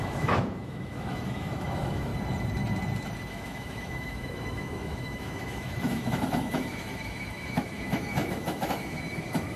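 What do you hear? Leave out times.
Container freight train passing at low speed: the wagons' wheels rumble over the rails under a steady high tone, with sharp metallic knocks.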